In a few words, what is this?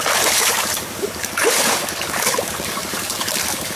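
water splashing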